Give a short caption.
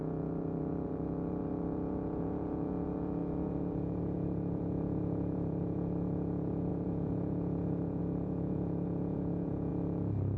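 Harley-Davidson Sportster 1200's air-cooled V-twin, built to Stage IV, running at speed on the road with wind and road noise.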